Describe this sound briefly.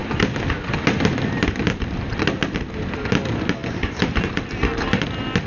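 Aerial firework shells bursting in a rapid, continuous barrage.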